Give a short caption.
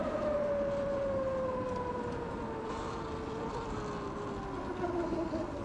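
Electric vehicle motors whining while riding.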